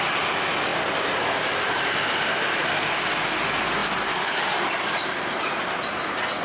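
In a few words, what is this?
tanker truck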